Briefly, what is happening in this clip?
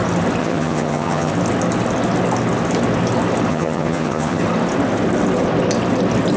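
Pull-down kitchen faucet running in spray mode into a sink, water splashing over bee balm sprigs as they are rinsed by hand, with a few small splashes and clicks.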